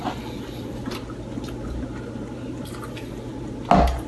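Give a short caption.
Small mouth and breath noises from a man eating very hot chicken wings.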